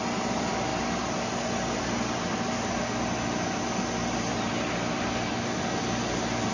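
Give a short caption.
Gantry CNC router's spindle whining steadily as it mills a foam block, over a steady rush of noise.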